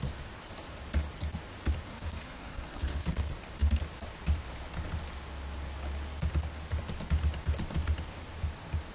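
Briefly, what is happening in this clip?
Typing on a computer keyboard: irregular runs of quick key clicks as a line of code is written.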